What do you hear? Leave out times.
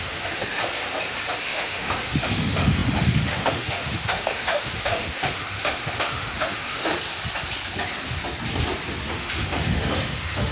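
Bullock-driven Persian wheel (rahat) turning: a steady run of clacking from its gearing and bucket chain, with short high squeaks now and then, over a continuous hiss of water spilling from the buckets.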